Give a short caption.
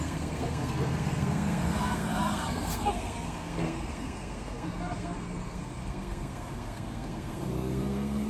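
Old cars driving past one after another over cobblestones, with low engine sound and tyre rumble on the cobbles.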